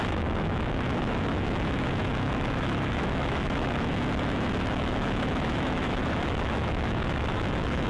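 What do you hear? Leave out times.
Motorcycle engine running at steady road speed, buried under loud wind rushing over the microphone.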